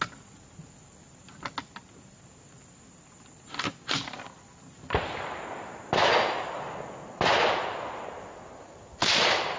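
AR-57 rifle with a 12-inch barrel firing 5.7x28mm Elite Ammunition ProtecTOR rounds: after a few light clicks of handling, one softer shot and then four loud shots come one to two seconds apart, each with an echoing tail.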